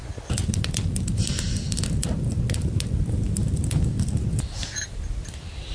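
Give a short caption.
Campfire of dry sticks burning.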